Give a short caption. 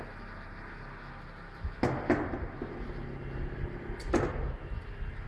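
A few sharp knocks or clicks.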